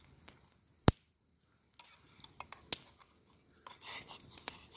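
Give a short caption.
Wood campfire crackling.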